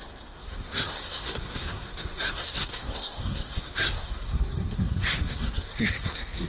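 Yorkshire terriers playing in snow: a dog gives one short vocal sound about six seconds in. Around it there is scattered crunching and crackling of snow and a low rumble that builds through the second half.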